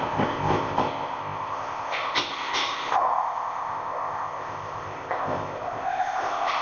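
Ice hockey play in an indoor rink: a steady scrape and hiss of skates on the ice, broken by several sharp clacks of sticks and puck, most of them close together one and a half to two and a half seconds in.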